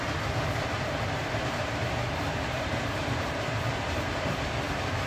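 Steady low rumbling background noise with a faint hiss, unchanging, with no distinct strokes or knocks.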